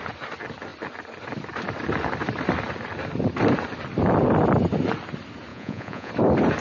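Mountain bike rattling and clattering over a rough dirt and rock trail, with wind rushing over the camera microphone. Two louder rushes of noise come about halfway through and near the end.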